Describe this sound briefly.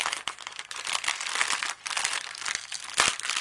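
Thin clear plastic bags and wrap crinkling and rustling as hands handle a strip of bagged diamond-painting drills and the plastic-covered canvas.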